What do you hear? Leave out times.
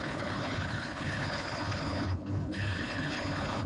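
A wood lathe running while a gouge cuts the spinning apple-wood blank.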